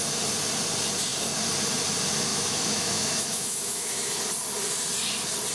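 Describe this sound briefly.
Shoe finishing machine's abrasive wheel running with the edge of a new leather sole pressed against it, giving a steady rushing, grinding noise.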